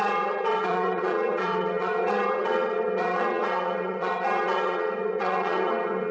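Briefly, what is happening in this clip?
Full peal of several church bells swinging together, played on a computer bell simulator.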